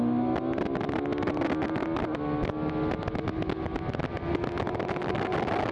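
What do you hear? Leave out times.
Suzuki GSX-R sportbike's inline-four engine heard from the bike at speed on track, its pitch rising and falling as the rider works through the gears.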